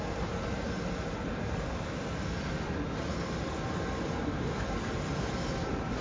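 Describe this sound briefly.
Stormjet SJ-3180TS wide-format inkjet printer printing: the steady running noise of its printhead carriage shuttling across the paper.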